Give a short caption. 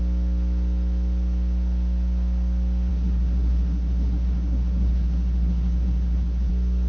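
Steady electrical mains hum with a ladder of overtones over a layer of static hiss, and nothing else: the bare noise of an analog video recording under a silent film.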